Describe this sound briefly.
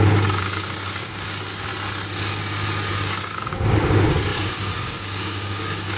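SOOSAN STD14E top-hammer drill rig drilling rock: its TD45 hydraulic rock drill (drifter) hammering and rotating the drill rod over the steady drone of the rig's engine.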